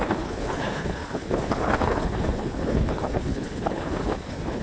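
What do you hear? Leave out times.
Wind buffeting the microphone of a bicycle-mounted camera while riding at speed, a loud, uneven, gusty rumble, with road noise from the bike underneath.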